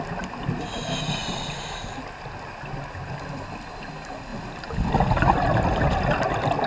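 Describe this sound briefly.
Scuba diver breathing through a regulator underwater.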